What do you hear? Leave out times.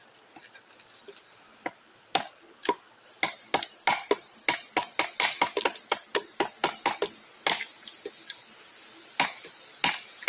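Timber Wolf ClaimStaker bowie knife blade (3Cr13 stainless clip point) shaving and chopping bark and wood off a small stick to carve a stake point.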